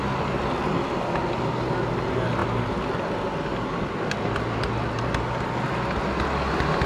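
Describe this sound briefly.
Garden-scale live steam model locomotive running along its track, heard from on board: a steady mechanical running noise with many small clicks throughout.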